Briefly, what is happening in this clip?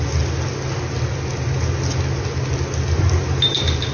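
Beef masala frying dry in a pot on low flame: a steady soft sizzle and crackle, with a low steady hum underneath.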